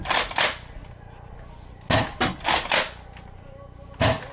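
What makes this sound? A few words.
toy blaster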